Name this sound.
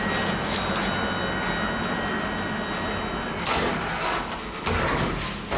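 lift doors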